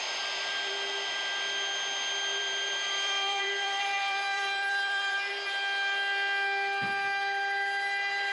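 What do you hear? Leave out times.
DeWalt router with a 1.5 mm slot cutter running at full speed while cutting a T-trim groove along the edge of lightweight plywood: a steady high whine, with a few brief catches as the cutter takes the wood.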